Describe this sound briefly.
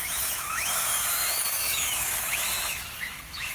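A ZD Racing RAPTORS BX-16 RC buggy's 3300KV brushless motor whining, its pitch sweeping up and falling back again and again as the throttle is worked, over a steady hiss of the tyres on fine gravel.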